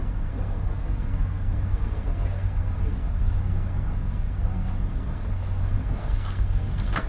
main station, Aix-en-Provence, France - station ambience
morning ambience Aix en Provence main station, announcement, regional train is arriving, drone
(PCM D50, Primo EM172)
8 January 2014, 08:30